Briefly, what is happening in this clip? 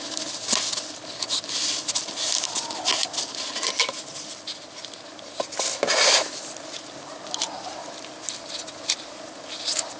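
Plastic screw cap of a motor-oil bottle being unscrewed and its tamper-evident ring broken off: a long run of irregular sharp clicks, snaps and crackles of plastic, with gloved fingers rubbing on it. A faint steady hum lies underneath.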